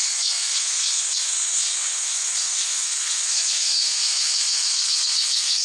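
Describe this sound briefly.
Many small birds chirping and calling over a steady, high-pitched insect drone like crickets.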